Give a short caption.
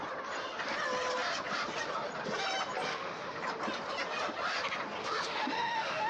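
A large flock of hens and roosters clucking and squawking over one another without pause, with a rooster crowing.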